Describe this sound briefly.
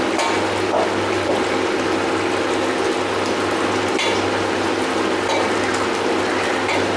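Mutton gravy sizzling steadily in a metal pan on a low flame as it reduces, stirred with a ladle that knocks sharply against the pan about a dozen times at irregular intervals.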